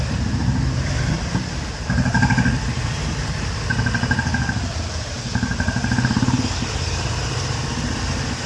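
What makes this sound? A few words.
motorcycle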